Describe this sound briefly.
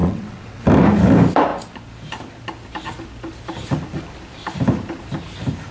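Handling noise from a long threaded lead screw and its anti-backlash nut on a wooden bench top.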